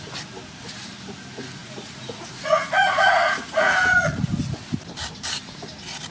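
A rooster crows once, about two and a half seconds in, a call of about a second and a half with a short break near its end. Faint short clicks run under it.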